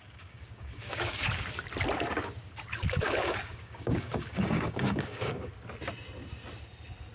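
Water splashing and sloshing around a small wooden boat, in irregular bursts over several seconds, with a couple of dull knocks on the hull.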